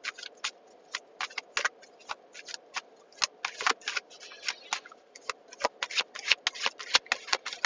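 A run of quick, irregular sharp clicks and taps, a few a second, over a faint steady background hiss.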